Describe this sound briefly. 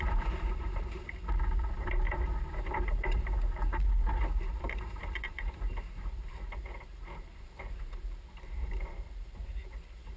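Wind rumbling on the microphone and water rushing past the hull of a sailing yacht under way, with scattered clatters and bursts of crew noise from the deck.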